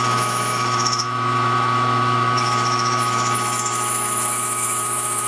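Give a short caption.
Milling machine cutting along the side of a metal connecting rod with a disc-shaped cutter. The spindle and cut make a steady whine, and a high-pitched tone breaks off briefly several times.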